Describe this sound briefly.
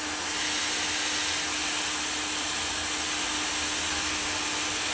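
Hot air rework station blowing on a laptop motherboard to desolder and swap a small surface-mount resistor.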